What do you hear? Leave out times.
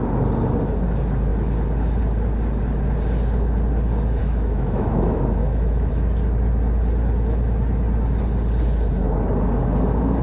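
Khlong Saen Saep express boat's diesel engine running with water churning along the hull.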